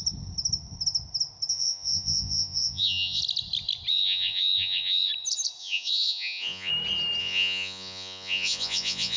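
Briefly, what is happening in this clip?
Birds calling and singing, several different kinds in turn with abrupt changes between them.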